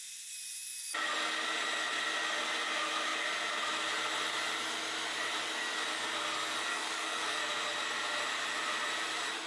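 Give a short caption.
Mafell Z5Ec portable bandsaw running and cutting into a thick timber beam, a steady motor whine with the rasp of the blade in the wood.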